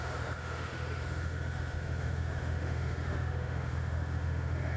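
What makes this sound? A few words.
engine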